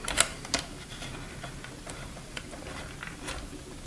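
A few light clicks and taps of a scope mount being handled on a rifle's 20 mm rail, most of them in the first second, then faint scattered ticks.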